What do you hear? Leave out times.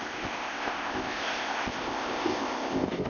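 Sea surf washing on the shore, with wind buffeting the microphone.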